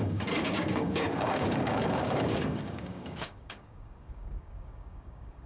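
Plastic dumpster lid dragged down and banging shut, two sharp knocks a little past halfway in. After them only a low, muffled rumble is left.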